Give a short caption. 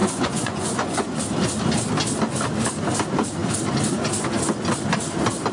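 15-inch gauge miniature steam locomotive and train running steadily along the line, heard from close behind the engine. The wheels rumble and clatter on the rails, with a fast, even rhythm of beats throughout.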